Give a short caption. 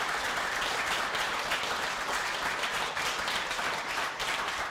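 Audience applauding: many hands clapping densely together. It breaks out suddenly and holds at a steady level.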